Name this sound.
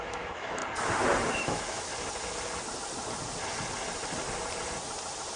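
hiss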